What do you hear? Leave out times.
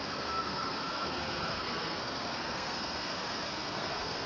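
MTR C-Train metro train running past the platform, with steady running noise from wheels and rails and a few brief high wheel squeals.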